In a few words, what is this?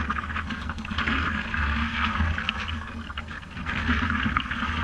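water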